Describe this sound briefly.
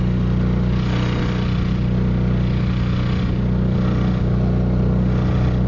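Yamaha 3 hp outboard motor running steadily at cruising throttle, pushing a small inflatable boat along, with a rushing hiss of water and wind that swells now and then.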